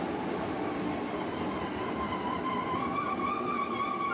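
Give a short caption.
Class 455 electric multiple unit running in along the platform, its rumble growing steadily louder as it draws alongside.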